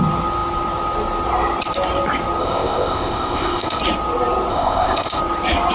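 Computer mouse clicking four times, each a quick press-and-release pair, spread a second or two apart, over a faint steady electrical hum.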